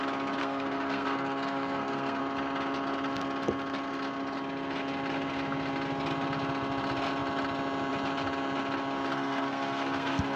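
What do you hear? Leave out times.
Sawmill band saw machinery running with a steady electric hum and whine.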